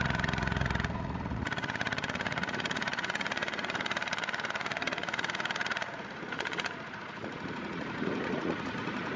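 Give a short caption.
Kubota ZT155 single-cylinder diesel engine of a two-wheel walking tractor running under load as it hauls a loaded trailer through deep mud, its engine note rising and falling.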